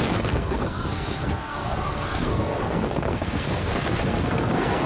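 Wind rushing over the microphone of a camera mounted on a SlingShot reverse-bungee ride capsule as it flies through the air: a loud, steady buffeting noise.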